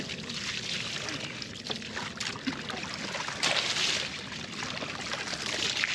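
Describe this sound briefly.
Water splashing and lapping against a kayak hull, with wind on the microphone and a few light clicks and knocks of gear being handled.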